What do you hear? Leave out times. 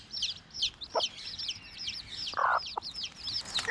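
Chicks peeping rapidly and continuously with high, falling notes.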